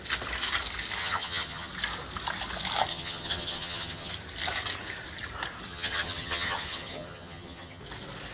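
Water from a garden hose spraying and splashing onto tiled steps and floor, a hiss that swells and dips.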